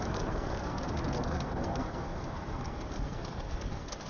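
Steady rain with many distinct drop hits, under a gust of wind that swells over the first couple of seconds and then eases off.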